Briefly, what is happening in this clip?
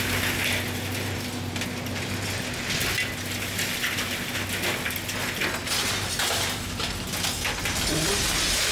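Demolition excavator's diesel engine running while its hydraulic demolition attachment crushes reinforced concrete, with scattered cracks and debris clattering down.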